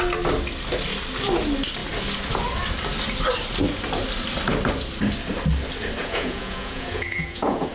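Sliced carrots sizzling as they fry in hot oil in a nonstick frying pan, with the short scrapes and knocks of a wooden spoon stirring them.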